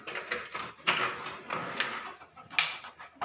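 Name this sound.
rooster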